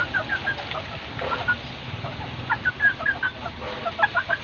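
Bantam chickens clucking in four short runs of quick, clipped calls.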